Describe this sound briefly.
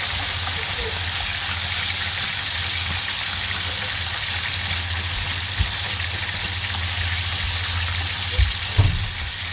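Small whole fish frying in hot oil in a pan: a steady sizzle. A few sharp knocks stand out.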